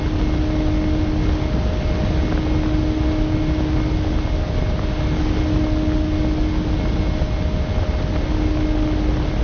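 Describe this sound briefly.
Twin electric motors and propellers of a MyTwinDream FPV plane running steadily in flight, heard from the onboard camera with heavy wind rush on the microphone.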